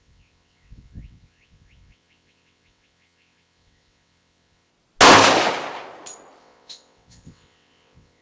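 A single .460 Rowland pistol shot from a Glock 21, sudden and loud about halfway through, its echo dying away over about a second. A few faint ticks follow.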